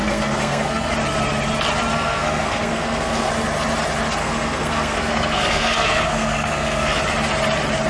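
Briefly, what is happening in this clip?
Diesel engine of an Ajax Argo 2000 self-loading concrete mixer running steadily under load as the machine moves about.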